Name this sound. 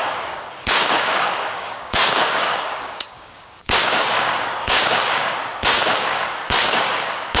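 pistol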